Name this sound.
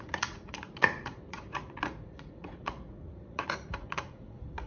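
airsoft rifle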